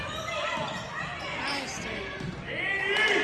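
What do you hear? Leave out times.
A basketball bouncing on a hardwood gym floor as players dribble up the court, with players' and spectators' voices echoing in a large gym.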